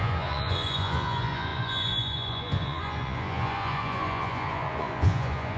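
Busy gymnasium din from volleyball play: a constant murmur of players' voices and calls, with a few sharp thuds of volleyballs being hit or bouncing, the clearest about two and a half seconds in and again near the end.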